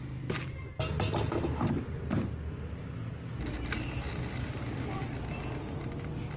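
Plastic air fryer basket slid into the machine with a few knocks and scrapes, then the mechanical timer dial is turned and the fan starts with a steady whir about three and a half seconds in.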